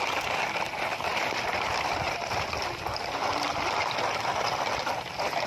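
Plastic toy dump trucks loaded with gravel rolling through shallow muddy water and over gravel: a steady splashing and trickling with many small crunches and clicks.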